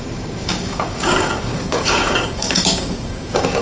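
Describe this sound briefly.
Small scattered clicks and brief rustles from handling a stopped sewing machine and the flannel pyjama leg.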